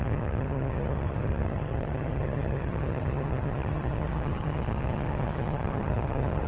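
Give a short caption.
Jet airliner engines running.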